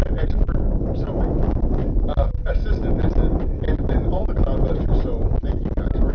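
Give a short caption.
Wind buffeting the microphone, with indistinct talking voices over it.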